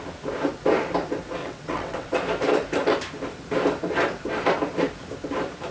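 Hands putting the plastic oil-fill cap and dipstick back into a Poulan Pro snowblower's engine, making an irregular string of small plastic clicks and scrapes.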